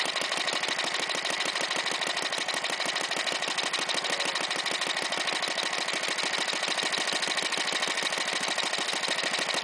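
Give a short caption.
1936 Briggs & Stratton WM single-cylinder air-cooled engine running steadily, firing in quick, even beats.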